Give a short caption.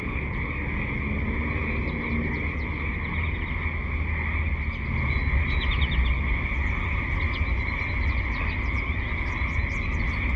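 A large chorus of frogs calling together, a dense and unbroken mass of overlapping calls.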